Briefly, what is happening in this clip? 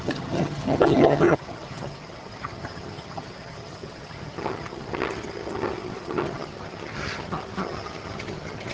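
Farmyard poultry clucking and calling in scattered short calls.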